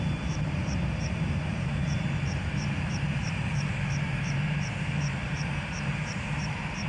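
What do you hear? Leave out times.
Twin-engine jet airliner taxiing in at low power, a steady low engine rumble with a faint whine that slowly fades. Throughout, a high, fast, evenly spaced chirping of insects.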